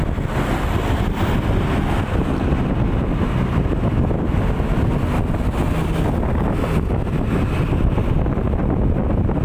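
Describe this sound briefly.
Wind buffeting the microphone over the steady rumble of a moving vehicle and its road noise.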